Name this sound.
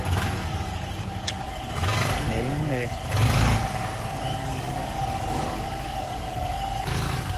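buggy engine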